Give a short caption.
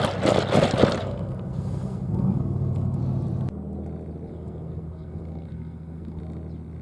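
A steady low hum of an idling engine.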